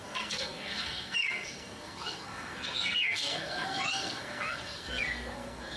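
Small birds chirping: a scatter of short, sweeping chirps, several overlapping, the loudest dropping quickly in pitch.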